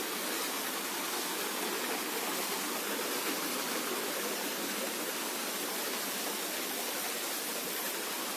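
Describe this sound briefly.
Water of the Leghvtaghevi stream rushing over rocks: a steady, even rush of water.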